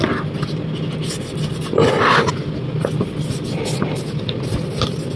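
A cloth rubbing along stiff orchid leaves as they are wiped clean, with soft intermittent swishes. One sharper knock and a short swish come about one and a half seconds in, and a few small clicks follow.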